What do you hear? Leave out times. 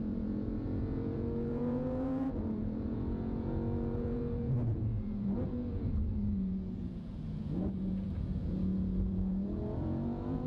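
Lamborghini Huracán EVO's 5.2-litre naturally aspirated V10 under hard acceleration, its note climbing in pitch and dropping back sharply several times as the dual-clutch gearbox shifts.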